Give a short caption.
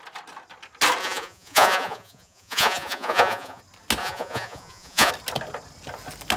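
A golf club repeatedly smashing a Mistral Gyro Aire GA-12 box fan.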